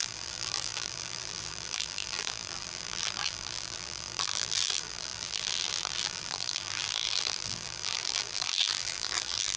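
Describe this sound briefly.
Cardstock and patterned paper being handled: scattered short rustles, scrapes and light taps as cards and tags slide in and out of the pockets of a handmade paper folio.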